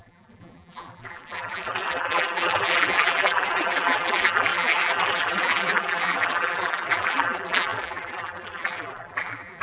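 Audience applauding: the clapping builds over about a second, holds steady for several seconds, then dies away, with a few scattered claps near the end.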